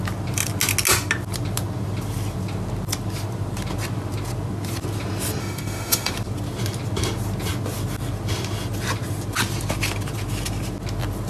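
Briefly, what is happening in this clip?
Washi tape pulled and torn off in short, sharp rips and pressed onto a kraft cardboard card protector.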